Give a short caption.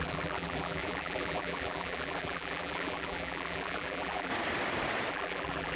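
Small rocky creek running over stones, a steady rush of water, with a few brief sharp clicks.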